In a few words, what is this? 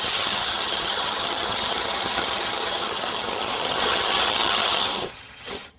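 firework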